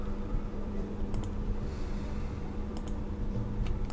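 A few sharp clicks of a computer mouse and keyboard, some in quick pairs, over a steady low hum.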